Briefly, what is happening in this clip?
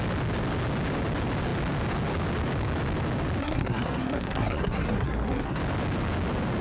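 Steady rush of wind on the microphone with engine and road noise from travelling at motorway speed, unchanging throughout.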